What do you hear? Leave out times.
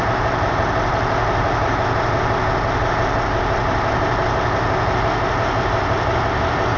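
MTU diesel engine of an Alsthom ALS-class locomotive just after starting.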